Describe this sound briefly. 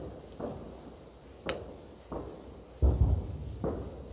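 A hand-held flare hissing as it catches and burns.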